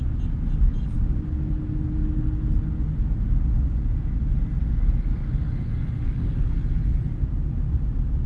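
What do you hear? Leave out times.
Steady low rumble of a car's engine and tyres heard from inside the cabin while driving, with scattered faint clicks.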